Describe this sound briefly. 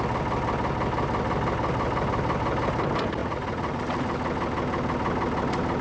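Ford backhoe engine idling steadily while the freshly rebuilt outrigger hydraulic cylinder is worked with its lever. A few sharp clunks break through.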